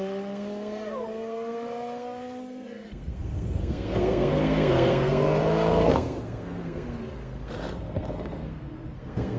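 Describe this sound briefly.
Sports car engines accelerating hard one after another.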